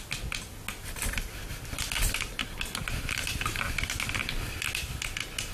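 Handling noise from a camera being adjusted by hand: irregular light clicks and taps, bunched more thickly about one and a half seconds in and again around four and a half seconds in.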